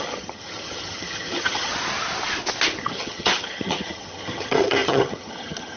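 Handling noise: a rustling hiss as the camera is moved, then scattered clicks and knocks, loudest a quick run of three about four seconds in, as the LED grid circuit board is handled on a wooden table.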